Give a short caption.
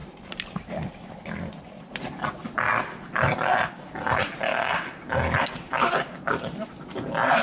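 Feral hogs squealing.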